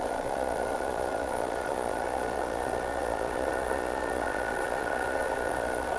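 Dv12 diesel locomotive with its SACM MGO V16 engine, heard from far off as it approaches: a steady drone with a thin whine over it and a hiss.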